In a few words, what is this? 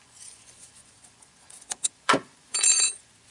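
wheel bolts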